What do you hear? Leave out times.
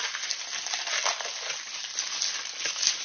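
Thin plastic bag crinkling and crackling as hands work at it to pull a vinyl Funko Soda figure free; the bag has melted onto the figure. The crinkling is steady, with a few louder crackles.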